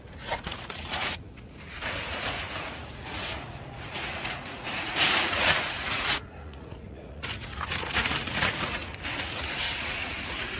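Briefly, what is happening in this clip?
Wrapping being torn and peeled off a car's bodywork: crinkling and ripping in irregular bursts.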